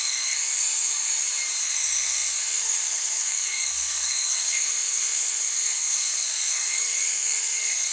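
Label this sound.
plastic extruder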